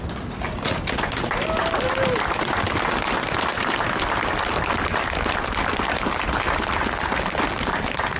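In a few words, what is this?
applause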